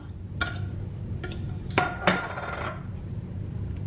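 Metal spoon scraping and clinking against open aluminium tuna cans, with a few sharp clinks, one of them ringing for about a second.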